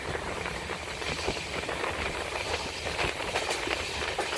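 Passenger train running along the track: a steady rumble of the wheels, with a few sharp clicks in the second half, more of them toward the end.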